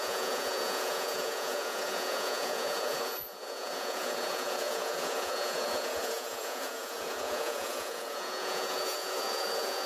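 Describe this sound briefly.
Evolution S380 chop saw's 15-inch blade cutting through steel tube.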